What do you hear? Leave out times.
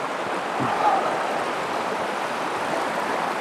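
Fast-flowing stream rushing over stones and shingle in a steady, unbroken wash of water noise, the stream running full after heavy rain.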